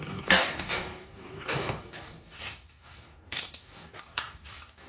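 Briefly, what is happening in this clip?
Small metal hardware clinking and rattling in irregular bursts as a small wheel is fitted onto an axle bolt: washers and a nut knocking on the wooden frame and against the bolt, with the wheel's metal hub clicking on it.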